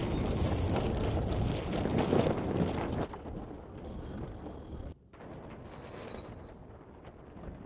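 Wind buffeting the microphone, a loud steady rush of noise, on a sailboat under way. It drops to a lower level about three seconds in and cuts out for a moment a couple of seconds later.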